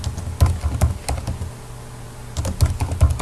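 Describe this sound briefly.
Typing on a computer keyboard.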